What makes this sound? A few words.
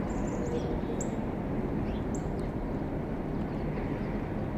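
bird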